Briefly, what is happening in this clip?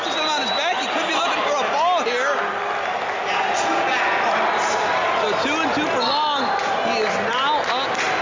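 Spectators and coaches shouting and yelling, many voices overlapping.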